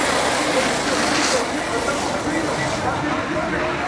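Crowd of spectators cheering and shouting, a steady dense din with many voices overlapping.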